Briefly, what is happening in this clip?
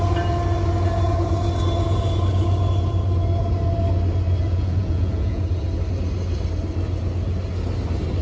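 Canadian National freight train going by.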